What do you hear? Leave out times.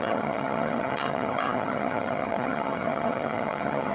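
Railway train noise.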